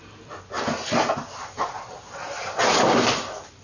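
Rustling and handling of manga volumes and their packaging: a few brief rustles, the loudest about three seconds in.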